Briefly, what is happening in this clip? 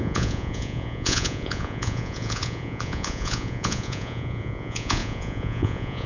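Computer keyboard keys tapped in irregular, scattered clicks as code is typed, fairly faint, over a steady low hum.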